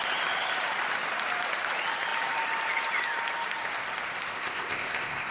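A crowd applauding steadily: a dense patter of many hand claps, with a few faint voices in it.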